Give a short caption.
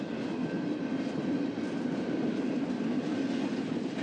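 BNSF intermodal stack train's cars rolling steadily past on the rails, a loud continuous rumble of wheels on track with occasional clicks and a faint, steady high whine above it.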